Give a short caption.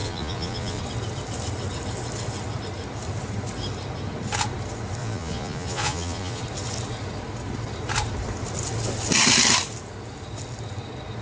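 A porcupine rattling its raised quills in three short, loud bursts, over a steady low hum with scattered faint clicks.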